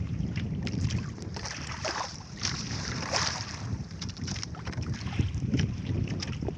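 Wind buffeting the microphone on a small boat at sea, with choppy water splashing and sloshing against the hull in uneven surges.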